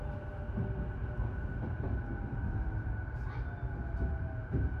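Interior running sound of a Sotetsu 12000 series electric train's motor car: a steady rumble of wheels on rail with occasional light knocks, a steady high tone, and a motor whine falling slowly in pitch as the train slows.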